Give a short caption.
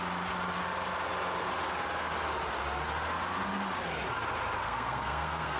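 Clark Michigan 75B wheel loader's diesel engine running, its pitch dipping and rising several times as the load changes, with a faint high wavering whine over it.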